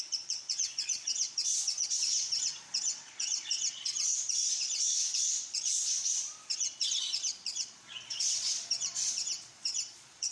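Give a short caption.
Budgerigar chirping.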